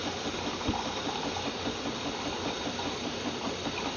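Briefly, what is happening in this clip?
Miele 6310/6350 bean-to-cup espresso machine making a macchiato. It runs with a steady mechanical hum.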